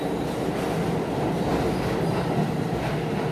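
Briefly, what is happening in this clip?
An R46 subway train pulling into the station and braking.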